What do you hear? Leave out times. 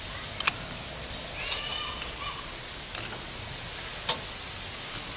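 Scattered sharp clicks of clam shells knocking together as they are handled in a plastic basket, over a steady outdoor hiss with a few short bird chirps.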